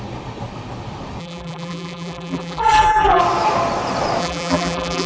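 Steady running rumble of a train, then about three seconds in a Vande Bharat Express passing on the next track sounds its horn loudly, the pitch dropping as it goes by. The loud rush of its coaches passing alongside follows.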